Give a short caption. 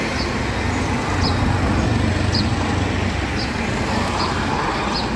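Street ambience: a steady traffic hum.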